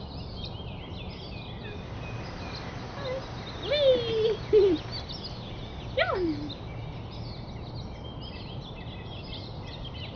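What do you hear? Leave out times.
Woodland ambience: many small birds chirping and singing over a steady low background.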